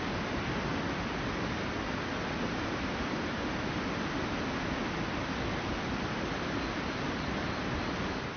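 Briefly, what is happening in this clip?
River water rushing over rocks in a shallow, rocky crossing.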